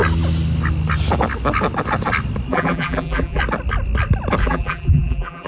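Domestic fowl calling in a quick run of short notes throughout.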